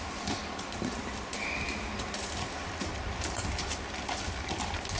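A ridden horse's hooves striking a dirt arena: irregular dull thuds and sharper clicks, coming more often in the second half, over a steady low rumble.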